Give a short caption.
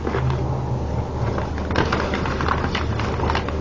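A sheet of origami paper being folded and creased by hand.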